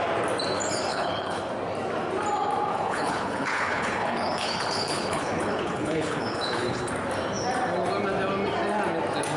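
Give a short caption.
Table tennis balls clicking on tables and bats from games at other tables, many short irregular pings echoing in a large sports hall under steady background chatter.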